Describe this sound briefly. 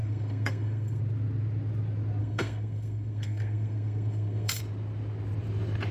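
Metal lathe running with a threaded steel part spinning.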